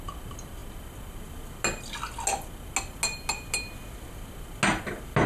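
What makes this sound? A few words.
liquid pouring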